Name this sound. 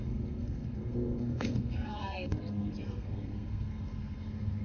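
baseball glove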